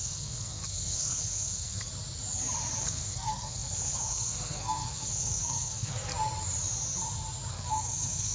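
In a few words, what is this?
insect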